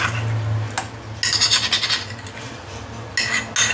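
Metal spoon scraping ginger-garlic paste out of a small china bowl into a stainless steel bowl: a longer scrape about one and a half seconds in, then a few short scrapes and knocks near the end.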